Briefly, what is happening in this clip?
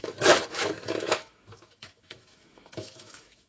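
Paper sliding and rustling against a paper trimmer's bed as the sheet is handled.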